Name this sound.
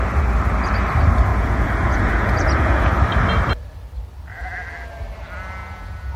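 sheep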